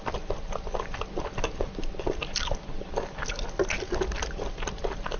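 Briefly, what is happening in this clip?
Close-miked chewing and wet mouth sounds of someone eating seafood rosé pasta with chewy glass noodles and shellfish, with a few sharp clicks of a metal fork against the pan.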